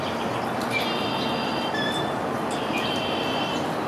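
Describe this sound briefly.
Songbirds singing.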